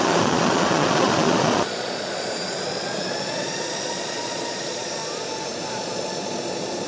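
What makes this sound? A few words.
jet engine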